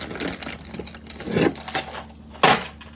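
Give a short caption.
Plastic fidget toys being handled and rummaged in a plastic basket: irregular sharp clicks and clacks, a few much louder, between stretches of rustling.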